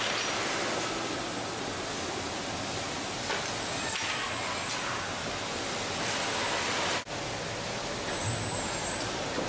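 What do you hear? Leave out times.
Steady, dense machine noise of an automated bakery handling line, with conveyors and an industrial robot arm running, and a few short hisses.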